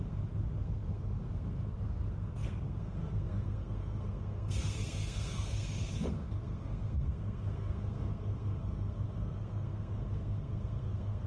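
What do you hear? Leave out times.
JR Hokkaido 721 series electric train running, heard from inside the carriage: a steady rumble and hum.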